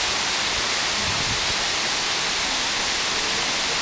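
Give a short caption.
Waterfall: water plunging down a tall rock face and breaking into spray, a steady, even rushing hiss.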